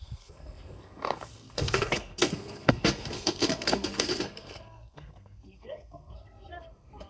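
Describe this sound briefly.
BMX bikes riding a concrete skatepark bowl.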